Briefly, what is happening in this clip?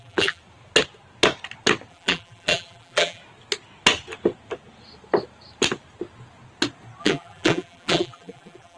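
Machete chopping repeatedly at a husked coconut's hard shell on a wooden block.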